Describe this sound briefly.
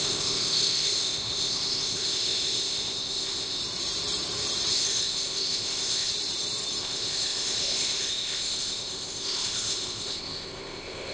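A power cutter grinding into the road surface, a steady high-pitched grinding whine whose tone shifts several times as the blade works the cut.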